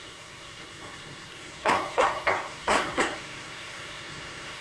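A spatula knocking sharply against a kadhai five times in quick succession, the first knock the loudest, over a faint steady hum.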